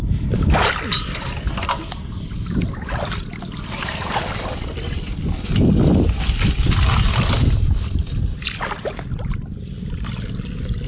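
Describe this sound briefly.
Shallow muddy water sloshing, trickling and splashing around people wading chest-deep and feeling along the bottom by hand, with water tipped out of a metal basin.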